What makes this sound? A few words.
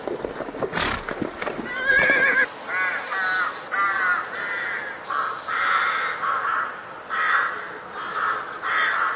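horse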